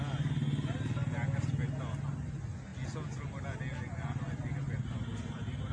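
An engine running steadily with a low, fast-pulsing hum, under people talking.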